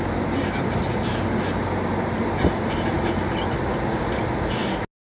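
Steady road and engine noise inside a moving car's cabin, with a single sharp knock about two and a half seconds in. The sound cuts off abruptly about five seconds in.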